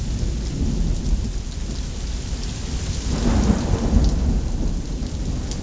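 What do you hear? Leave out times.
Thunderstorm: steady rain hissing throughout, with several rumbles of thunder.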